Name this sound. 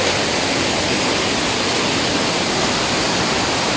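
waterfall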